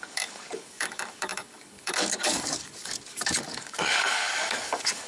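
Irregular clicks and knocks of fishing gear being handled on a boat, as a landing net is picked up off the deck. A short rushing noise comes about four seconds in.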